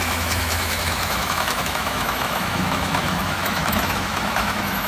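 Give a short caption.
Model train running past on its track: a low motor hum as the locomotive goes by.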